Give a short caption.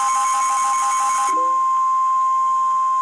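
Emergency Alert System tones for a tornado warning.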